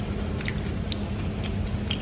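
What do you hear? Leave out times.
Close-up chewing of a mouthful of shrimp boil: soft, irregular wet mouth clicks and smacks. A steady low hum runs underneath.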